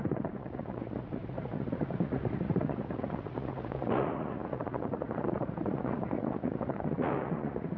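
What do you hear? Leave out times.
Gunfire in a Western gunfight: a continuous crackle of shots.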